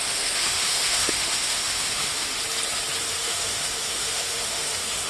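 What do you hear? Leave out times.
Steady road noise heard from inside a moving car: the engine running and the tyres hissing over a wet, flooded road.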